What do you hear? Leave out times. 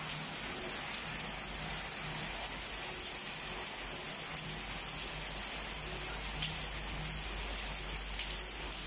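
Heavy rain falling steadily.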